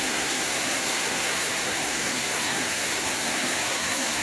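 Shallow creek water running over rocks, a steady rush of noise.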